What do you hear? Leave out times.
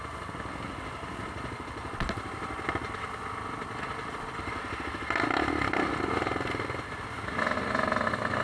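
Dirt bike engines on a forest trail.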